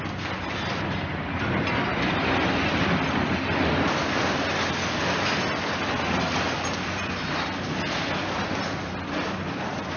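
Demolition excavator's diesel engine running under load, with a continuous crunching and rattling of rubble and scrap metal that is loudest for a few seconds about one and a half seconds in.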